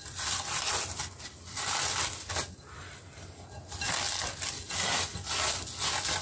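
Plastic cling film crinkling as it is peeled back off a bowl, in a string of irregular rustling bursts about a second apart.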